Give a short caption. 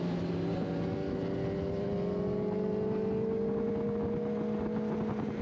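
Motorcycle engine running under load on a twisty road. Its pitch climbs and eases off with the throttle and drops suddenly several times, over a steady rush of wind noise.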